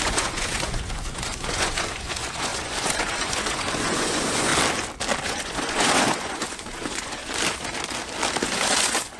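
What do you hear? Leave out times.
Thin plastic bag crinkling and rustling as a roll of plastic deer netting is pulled out of it.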